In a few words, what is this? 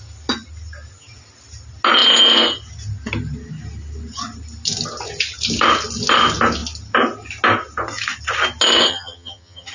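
kitchen sink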